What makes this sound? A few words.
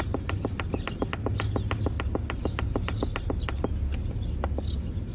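keypad button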